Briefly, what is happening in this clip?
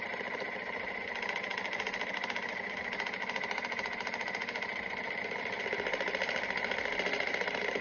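Electric pump of a Housiwill countertop water flosser (oral irrigator) running steadily with a high-pitched hum; not quite quiet.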